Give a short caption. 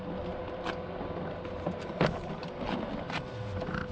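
A small motor hums steadily at one pitch, with scattered sharp clicks and cracks over it.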